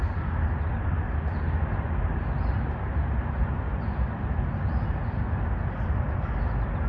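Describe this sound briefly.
Steady outdoor background noise with a low rumble, like wind on the microphone, and a few faint chirps now and then.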